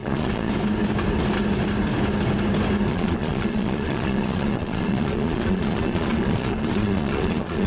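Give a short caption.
Train cab noise while rolling along the track: a loud, steady drone with a constant low hum from the train's machinery over the running noise of wheels on rails.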